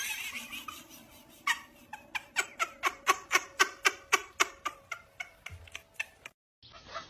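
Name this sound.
chicken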